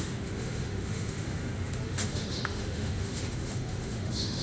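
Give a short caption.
Dry sand-cement crumbles crushed in the hands and poured onto a dusty floor: a steady grainy trickle and crunch, with scattered sharp crackles as lumps break.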